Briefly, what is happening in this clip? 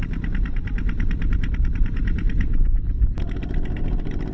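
Two-wheel walking tractors' single-cylinder diesel engines chugging steadily as they pull loaded trailers through a harvested paddy field.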